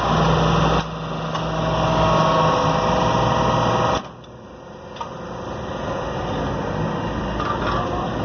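Electric motor and hydraulic pump of an alligator shear's power pack starting at the push of the panel's start button and running with a steady hum. The level steps down about a second in, drops sharply about four and a half seconds in, then builds back up.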